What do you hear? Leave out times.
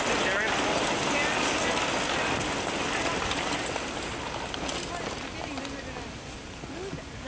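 A pack of mountain bikes riding past on a dirt trail, tyres crunching over dirt and gravel, the noise fading as the riders move away, with scattered voices.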